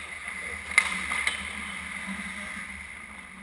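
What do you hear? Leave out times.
Ice hockey play: skate blades scraping across the ice.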